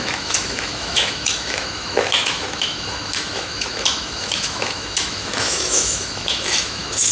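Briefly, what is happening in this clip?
Chopsticks clicking and clinking against a metal serving tray and ceramic plates in irregular taps.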